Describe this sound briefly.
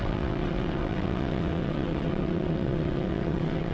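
Motorcycle engine running steadily as it is ridden, its note holding nearly even throughout.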